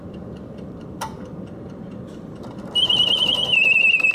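A late-1950s German mechanical singing bird automaton alarm clock goes off. Faint ticking and a click come first. About three seconds in, the bird's whistle starts with a warbling trill and settles into a held high note.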